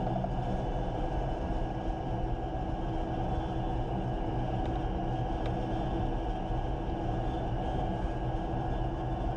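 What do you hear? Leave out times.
Air Tractor 802 turboprop engine and propeller droning steadily, heard from inside the cockpit.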